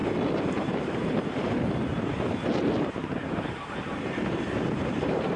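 Boeing 767-300 jet engines in reverse thrust during the landing rollout, a steady deep rumble.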